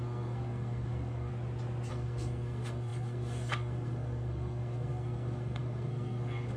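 A steady low mechanical hum, with a few faint short scratches and light ticks a couple of seconds in, as of a pencil marking a sheet of MDF.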